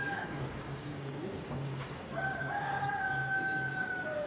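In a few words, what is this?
rooster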